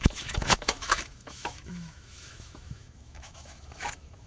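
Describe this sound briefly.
Metal clinks and rattles of sockets and hand tools being handled under a car.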